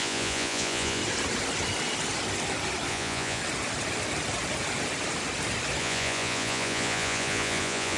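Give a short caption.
Heavy rain pouring down steadily, a dense, even hiss.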